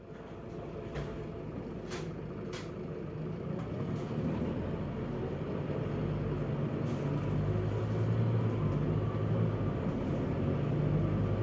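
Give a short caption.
Scania K230UB city bus on the move, its Scania DC9-16-230 five-cylinder diesel running through a ZF Ecomat automatic gearbox, heard from inside the bus.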